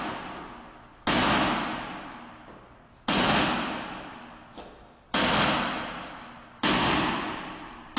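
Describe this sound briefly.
Hammer blows on a manual hand impact driver set in a flathead slot cut into a seized Torx door-hinge bolt, struck to shock the bolt loose.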